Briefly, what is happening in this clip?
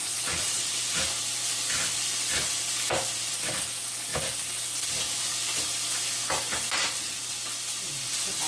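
Salmon fillets sizzling steadily in a frying pan.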